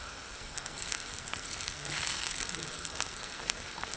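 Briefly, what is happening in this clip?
Wood fire crackling in a Solo Stove Ranger fire pit.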